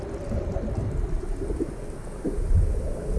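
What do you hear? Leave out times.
Muffled underwater rumble and sloshing of shallow sea surge over rocks, heard with the microphone underwater, with scattered faint ticks and clicks.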